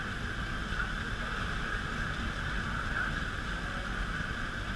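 Steady outdoor background noise: a constant hiss with a low, fluttering rumble, and no distinct events.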